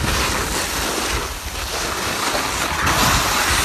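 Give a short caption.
Wind rushing and buffeting on a phone microphone while moving down a ski slope, over the steady hiss and scrape of sliding on packed snow.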